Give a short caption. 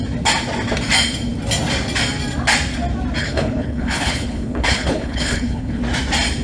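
Metal serving spoons and tongs clinking and scraping against stainless-steel buffet trays and a plate as food is dished up: a scatter of sharp clinks.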